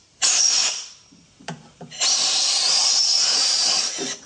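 Compressed-air blow gun blasting metal filings and cutting fluid out of a freshly tapped thread hole in an aluminium water pump housing. It gives a short hiss about half a second in, then a long hiss of about two seconds, with small clicks between.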